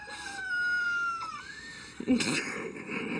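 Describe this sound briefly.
A cat yowling in long, wavering, drawn-out calls.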